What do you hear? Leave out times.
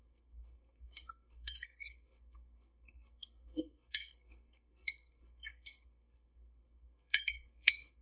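Metal spoon clinking and scraping against a ceramic cereal bowl while stirring and scooping cereal in milk: light irregular clicks.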